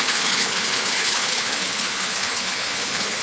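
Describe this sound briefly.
N gauge model trains running on the layout, including a Dapol Class 52 Western diesel being run in: a steady whirr of small electric motors with the rattle of wheels on the track.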